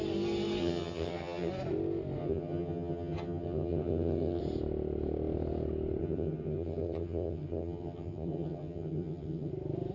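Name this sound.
dirt bike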